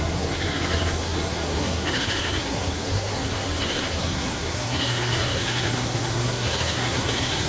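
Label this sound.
birds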